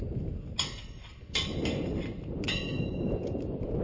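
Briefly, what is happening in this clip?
Metal clanks with a short ringing: steel climbing hardware (carabiners and lanyard hooks) striking the lattice tower's steel tubing.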